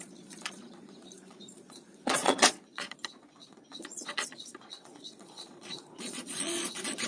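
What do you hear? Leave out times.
Irregular clicks, clacks and knocks of a sliding-door rail and metal roller brackets being handled against cabinet door panels on a wooden workbench, with a few louder knocks and short scraping rubs as the panels are moved.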